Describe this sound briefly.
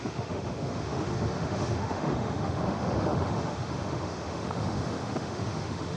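Surf breaking and washing up a sandy beach, with wind buffeting the microphone.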